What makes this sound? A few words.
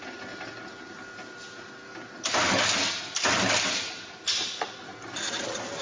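taping machine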